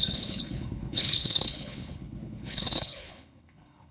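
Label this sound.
valve seat grinder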